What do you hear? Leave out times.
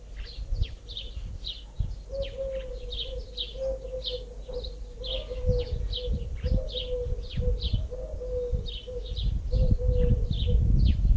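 Small songbirds chirping repeatedly outdoors.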